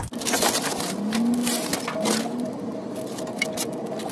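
Brown paper backing being peeled by hand off a self-adhesive sound-deadening sheet, with irregular crackling and tearing as the paper pulls away from the sticky sheet.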